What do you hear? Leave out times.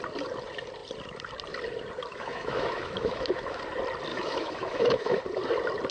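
Muffled underwater sound of water swirling and gurgling around a submerged action camera in its waterproof housing, a continuous wash that swells and fades, with scattered small clicks.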